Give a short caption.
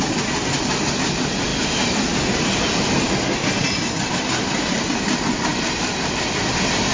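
Empty coal hopper cars rolling past: a steady rumble of steel wheels on the rails with continual clickety-clack and knocking over the rail joints.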